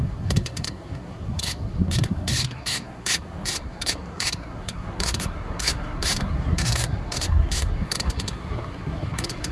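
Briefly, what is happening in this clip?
Hand ratchet clicking in quick runs as bolts are turned down, most likely the water pump bolts on a Chrysler 3.5L V6, with low thuds from the wrench being handled in between.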